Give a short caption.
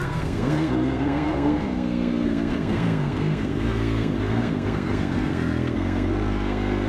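Motocross bike engine heard from on board, revving up and down as the throttle opens and closes around the dirt track.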